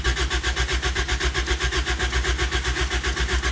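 Starter cranking a turbocharged Toyota 1ZZ four-cylinder engine that does not fire, with an even, rapid chug. The engine is being turned over to prime the oil system and build oil pressure.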